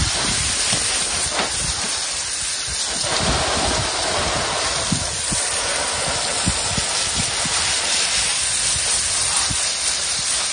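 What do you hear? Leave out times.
Water spraying from a handheld garden-hose nozzle onto a car's alloy wheel and tyre, rinsing off the wash foam.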